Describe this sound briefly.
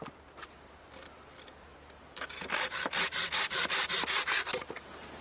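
Hand saw cutting through a freshly felled green maple log in fast, even strokes.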